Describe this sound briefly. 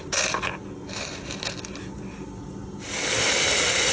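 Garlic cloves sizzling in olive oil in a pot.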